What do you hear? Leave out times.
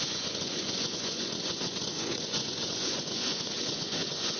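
Dense fireworks barrage: aerial shells and ground fountains bursting and crackling so close together that they merge into one continuous din, steady in level and without a break.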